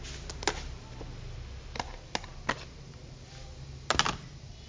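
Kitchen handling sounds: a scattering of light clicks and knocks, with a louder double knock about four seconds in, over a low steady rumble.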